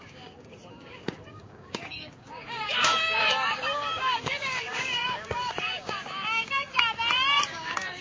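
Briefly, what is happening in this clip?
Several high-pitched girls' voices cheering and yelling at once.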